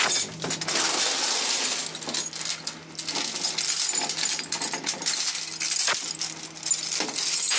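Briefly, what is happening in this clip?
Tow chain and J-hook rattling and clanking against a steel diamond-plate deck as they are handled and unhooked, in an irregular run of metallic clinks and knocks. A steady low hum runs underneath.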